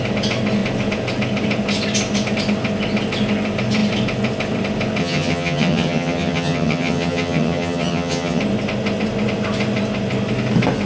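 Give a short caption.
A small electric machine humming steadily with a fast, even rattle.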